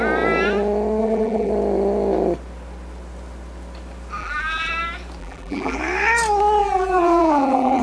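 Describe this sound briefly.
An animal's long, drawn-out calls, several in a row, each sliding up and down in pitch.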